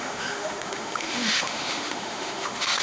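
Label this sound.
bait pump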